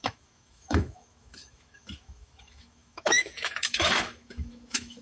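Sharp knocks and clatter at a wooden front door as a child comes up to it: two single knocks early, then a louder burst of clattering knocks about three seconds in.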